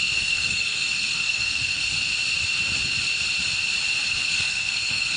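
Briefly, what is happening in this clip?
F-15E Strike Eagle's twin jet engines running steadily at idle: a high whine of steady tones over a hiss.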